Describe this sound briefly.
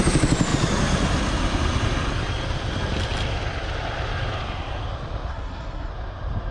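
Boeing CH-47 Chinook tandem-rotor helicopter flying low past, its rotors beating fast and its twin turboshaft engines whining.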